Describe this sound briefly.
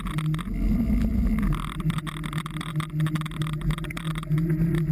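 A vehicle's engine runs with a steady drone while driving.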